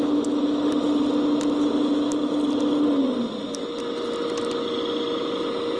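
Radio-controlled scale model CAT 374D excavator working, its drive giving a steady mechanical whine. About three and a half seconds in the pitch shifts to a different, higher steady tone and the sound gets a little quieter, as the machine changes what it is doing.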